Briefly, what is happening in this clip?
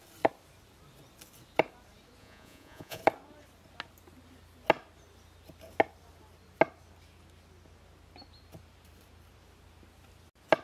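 A large kitchen knife chopping small green fruit on a wooden cutting board.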